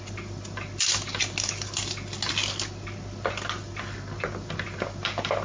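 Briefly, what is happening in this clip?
Handling of a plastic phone charger plug and cable: scattered clicks and taps as the adapter and cord are unwrapped and plugged in.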